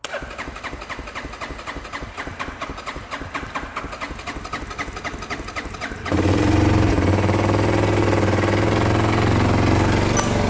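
Yamaha BW350's single-cylinder four-stroke engine cranking over in quick, even pulses for about six seconds, then catching and running steadily, much louder.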